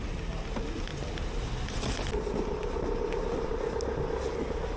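Street noise while riding: a steady mechanical hum, louder from about two seconds in, over a low rumble, with a few scattered clicks.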